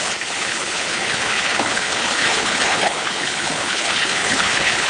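Pieces of snakehead fish frying in hot oil, sizzling: a steady hiss with the odd small pop.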